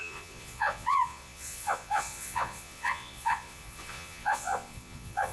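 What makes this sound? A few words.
cat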